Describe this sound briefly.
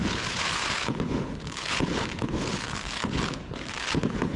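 Aerial fireworks display.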